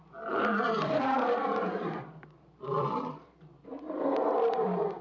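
A lion roaring three times: a long roar about half a second in, a short one in the middle and a third that stops shortly before the end. A faint steady electrical hum runs underneath.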